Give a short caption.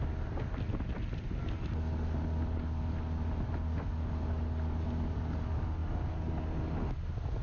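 Honda 8 hp twin-cylinder four-stroke outboard running at speed, driving an aluminum jon boat across open water. Its steady drone is partly covered by wind buffeting the microphone and water rushing along the hull.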